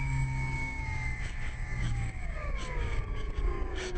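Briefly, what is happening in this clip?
Electric motor and propeller of an E-flite Apprentice RC plane whining, heard from on board.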